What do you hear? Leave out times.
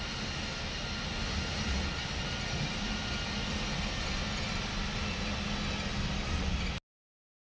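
Sleeper coach's engine and tyre noise heard from inside the driver's cabin while driving at speed: a steady, loud drone with a low hum.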